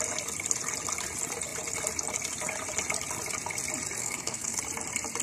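Water pouring in a steady stream from a jug into an aluminium pot of rasam, splashing into the liquid already in the pot.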